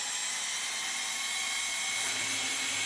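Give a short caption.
Surgical power drill spinning a 4.3 mm drill bit to drill a bicortical hole through bone: a steady high-pitched whine that starts suddenly, its pitch rising briefly as the drill spins up.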